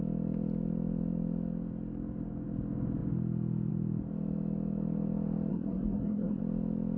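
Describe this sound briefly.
Kawasaki Ninja 400's parallel-twin engine running under way through an Akrapovic carbon slip-on exhaust with its db killer removed. The note holds steady, with brief dips and shifts in pitch a few times.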